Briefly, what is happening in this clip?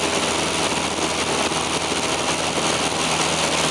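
Small high-wing plane's engine and propeller droning steadily in cruise, heard inside the cabin along with the rush of the airflow.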